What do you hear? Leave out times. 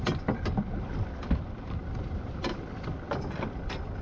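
Steady low rumble on board a small fishing boat at sea.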